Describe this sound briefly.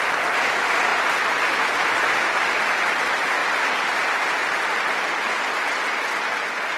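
A large crowd applauding steadily in a standing ovation.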